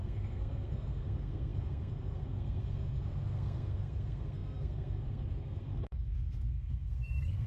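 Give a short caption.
Classic car's engine and road noise heard from inside the car while driving along a town street.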